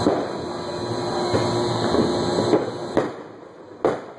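Aerial fireworks exploding. A few faint pops come over a steady background, then two sharp bangs about a second apart near the end, the second the loudest.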